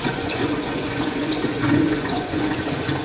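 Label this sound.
fuel pouring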